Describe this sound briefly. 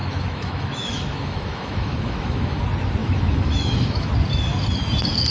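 Outdoor ambience of small birds calling with short falling chirps, in two clusters, over a steady high buzz.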